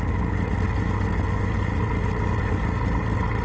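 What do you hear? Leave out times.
Harley-Davidson Road Glide's V-twin engine running steadily at an even cruising speed, with the rumble of road and wind underneath.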